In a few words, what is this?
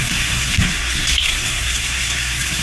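frying fish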